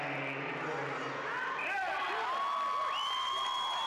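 Rink spectators cheering and shouting over a goal in a youth ice hockey game. A man's voice is heard in the first two seconds, and one long high-pitched note is held through the last second.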